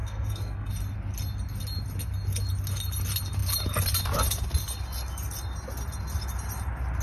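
Steady wind rumble on the microphone, with light clicking and jingling as a dog runs across a lawn, the clicks thickest about halfway through as she runs up close.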